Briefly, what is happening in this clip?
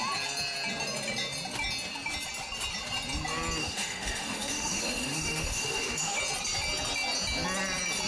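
Bells on a grazing sheep flock ringing and clanking continuously, with sheep bleating now and then.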